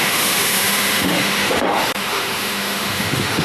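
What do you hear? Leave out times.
Irregular knocks and taps on wood: a handful of single sharp hits.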